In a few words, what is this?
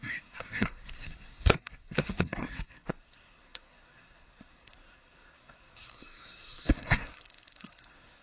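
fishing reel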